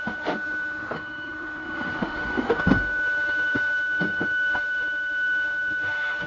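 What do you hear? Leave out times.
Scattered knocks, clicks and rustling inside a stopped car's cabin.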